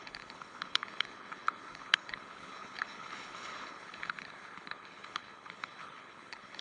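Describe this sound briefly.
Whitewater rapid rushing steadily, with frequent sharp ticks and taps of water and spray hitting the kayak-mounted camera.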